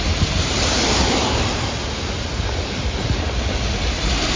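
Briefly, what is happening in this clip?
Steady rushing noise of riding a bicycle on a wet road in the rain.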